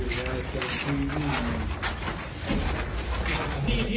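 Indistinct voices of people talking under a steady din, with scattered short knocks and clatter.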